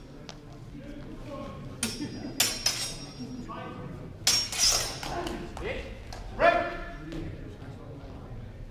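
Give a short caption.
Steel swords clashing in a fencing bout, a handful of sharp metallic strikes, each ringing briefly.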